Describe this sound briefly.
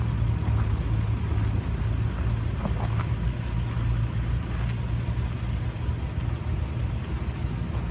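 1999 Dodge Ram 2500 service truck's engine idling steadily, a low even hum.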